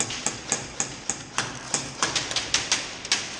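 Airsoft gunfire in a plywood-walled arena: sharp cracks about three to four a second, at a steady but uneven pace, like rapid semi-automatic shots and BBs hitting the walls.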